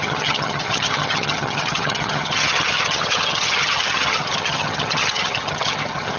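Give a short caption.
Water splashing and dripping as a landing net full of small roach is dipped into and lifted out of a plastic tub, with irregular bursts of sloshing.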